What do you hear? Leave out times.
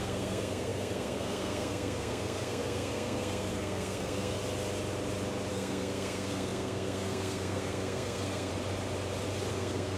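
Motorboat engine running with a steady, unchanging hum, mixed with wind and water noise.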